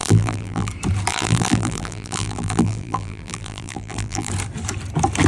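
Split red oak plank cracking and splintering as a steel pry bar levers it apart, a run of sharp clicks and snaps. The loudest cracks come about one and a half seconds in, with another cluster near the end.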